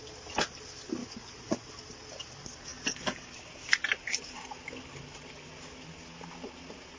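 Belgian Malinois mother licking and nibbling her newborn puppy, making scattered wet clicks and smacks, a few at a time, most of them in the first half.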